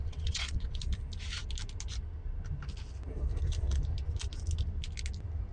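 A chocolate bar's wrapper crinkling and crackling in irregular bursts as it is opened, over the steady low rumble of a moving train.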